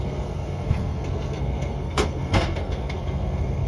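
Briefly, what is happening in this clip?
Maintenance-of-way work train passing slowly, its diesel engine running with a deep, steady rumble.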